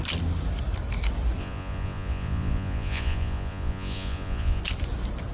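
Sharp clicks from a spinning reel and rod being handled, four spread over several seconds, the loudest near the end.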